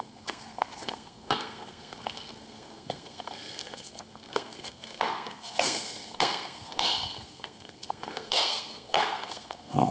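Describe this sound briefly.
Handling noise from a plastic motorcycle frame cover and wiring harness being pressed and pulled.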